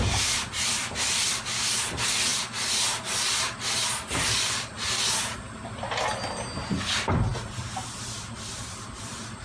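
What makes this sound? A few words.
sanding block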